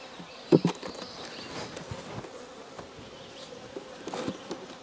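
Honeybees buzzing steadily around open hives, with a couple of sharp wooden knocks about a second in and a few softer knocks near the end as a wooden hive super is handled.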